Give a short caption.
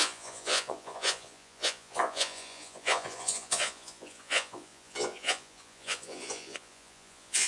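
Chef's knife chopping crisp celery on a wooden cutting board: a run of irregular crunchy cuts and knocks of the blade against the board.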